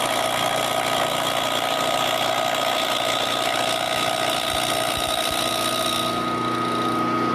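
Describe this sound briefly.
Milling machine running with its cutter taking a light angled cut across a small block, a steady tone under a hissing cutting noise.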